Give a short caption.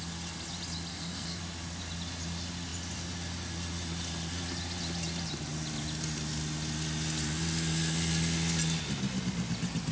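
Four-wheeler (ATV) engine running and growing steadily louder as it approaches.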